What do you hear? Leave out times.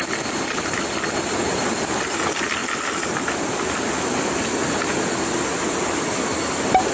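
Water rushing steadily at a stream inflow, an even hiss.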